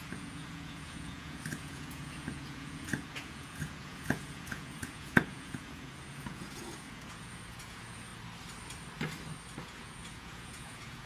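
Cleaver chopping red chilies on a wooden chopping board: irregular sharp knocks of the blade on the wood, loudest about five seconds in, over a steady low hum. The sound cuts off abruptly near the end.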